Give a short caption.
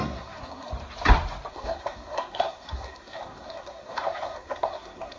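Small packaging being handled by hand: scattered clicks and light knocks.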